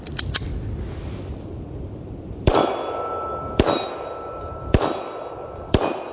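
Four pistol shots about a second apart, each followed by a ringing tone, the clang of steel targets being hit. A few faint clicks come before the first shot.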